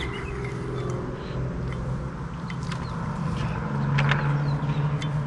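A vehicle engine running steadily as a low hum, swelling for about a second a little past the middle, with a few faint light clicks.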